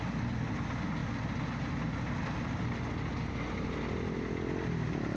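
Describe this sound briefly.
Vehicle engine running steadily while driving slowly over rough field ground.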